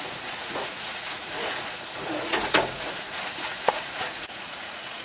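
Masala paste sizzling in hot oil in a pot while a spatula stirs and scrapes through it, with a few sharp knocks of the spatula against the pot, the clearest about three and a half seconds in. The spice powders are being roasted (bhuna) in the masala.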